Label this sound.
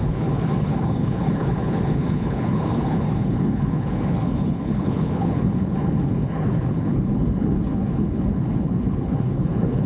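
wind noise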